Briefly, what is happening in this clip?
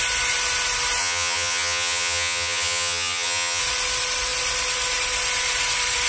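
Electric drill spinning a plastic scrub brush on a wet tile floor through a PVC-pipe shaft.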